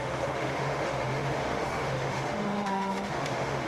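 Loud, steady background noise: a hiss across the whole range with a low hum beneath it, the heavy background noise of the store recording. A short steady tone sounds briefly about three seconds in.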